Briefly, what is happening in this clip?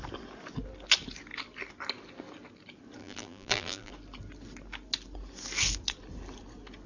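Close-up wet clicks and juicy tearing of a peeled mandarin being pulled apart into segments by hand.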